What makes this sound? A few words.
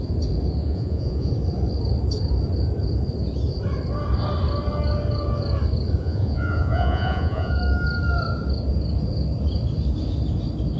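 rooster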